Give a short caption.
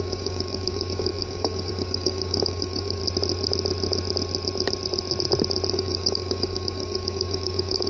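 Hard disk drive with a physically damaged disk assembly, running with a steady mechanical buzz and rapid fine ticking. There is an occasional sharp click.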